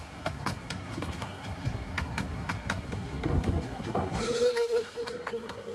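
Coaches of a 15-inch-gauge miniature steam railway rolling past, with wheels clicking over the rail joints in an uneven run of sharp clicks. About four seconds in, the steam locomotive's whistle starts a single steady note and holds it.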